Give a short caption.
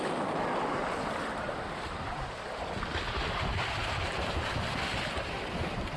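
Small waves washing in shallow surf.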